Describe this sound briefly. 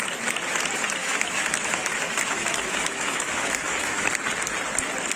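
A large crowd applauding steadily: dense, sustained clapping from many people.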